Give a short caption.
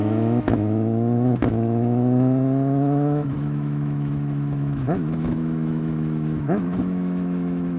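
Suzuki GSX-S1000 inline-four sport bike engine pulling through the gears with a quickshifter. The engine note climbs and is cut by a sharp pop at each clutchless upshift.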